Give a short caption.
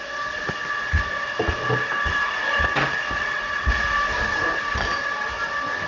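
A faint, steady whine held on several pitches at once, which the listener guesses is the washing machine running with its water; a few soft knocks sound over it.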